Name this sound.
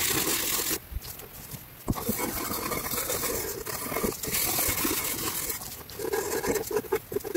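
brush scrubbing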